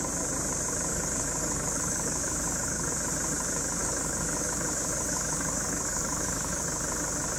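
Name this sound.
cicada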